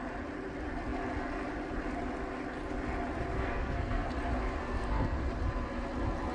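An e-bike riding along, with a steady electric-motor whine over tyre noise and wind rumbling on the microphone.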